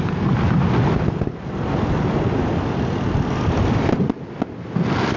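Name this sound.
fireworks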